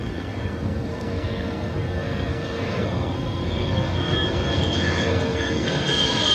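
Twin-engine jet airliner climbing out after takeoff, its engines at climb thrust making a steady rumble with a high whine, growing gradually louder as it comes nearer overhead. The whine drops slightly in pitch near the end.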